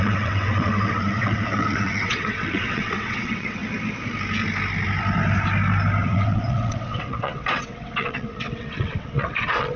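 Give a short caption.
Sany SY55C mini excavator's diesel engine running steadily under hydraulic load.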